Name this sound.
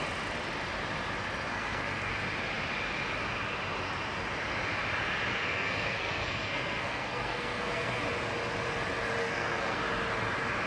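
jet engine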